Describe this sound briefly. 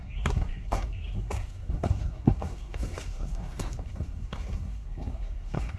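Hikers' footsteps on a dry dirt and rocky forest trail, a steady run of crunching and scuffing steps over leaf litter and loose stones.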